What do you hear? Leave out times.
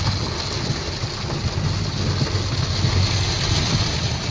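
Heard from inside a car in a heavy downpour: the engine's low hum under a steady hiss of rain and wet-road noise.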